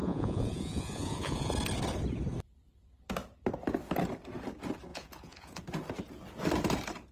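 Wind rumbling on the microphone for about three and a half seconds. It cuts off suddenly and gives way to a remote-control toy bus and its box being handled: scattered plastic and cardboard clicks, knocks and rustles, loudest near the end.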